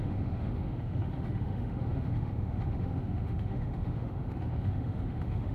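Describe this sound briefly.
Steady drone of a Volvo semi-truck cruising at highway speed, heard from inside the cab: low engine hum mixed with road and wind noise, unchanging throughout.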